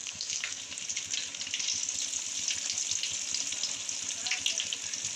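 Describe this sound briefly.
Banana-flower and chana dal vadais deep-frying in hot oil: a steady sizzle full of small crackles and pops as the batter bubbles hard in the oil.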